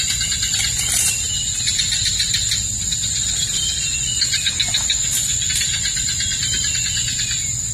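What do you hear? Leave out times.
Forest ambience: a steady high-pitched insect drone.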